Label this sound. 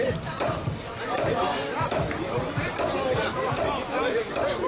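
knocks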